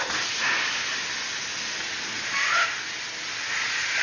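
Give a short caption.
Compressed air hissing steadily through a plate quench as it cools a hot air-hardening steel knife blade.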